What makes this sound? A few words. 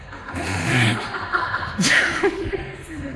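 laughter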